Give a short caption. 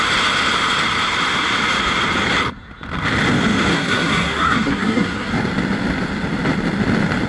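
Wind and road noise from a car travelling at highway speed, with wind rushing over the microphone.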